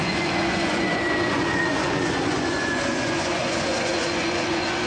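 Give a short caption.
Airbus A321neo's Pratt & Whitney geared turbofan engines running as the airliner comes in low on approach and lands. A loud, steady roar with a low hum, and a higher whine that falls in pitch as the aircraft passes.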